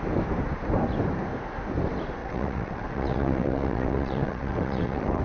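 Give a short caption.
Wind rushing over a bike-mounted action camera's microphone while riding a bicycle along a street, with tyre and road noise underneath.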